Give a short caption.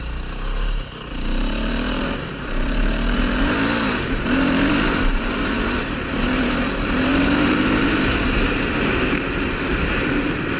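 KTM 530 rally motorcycle's single-cylinder four-stroke engine under way.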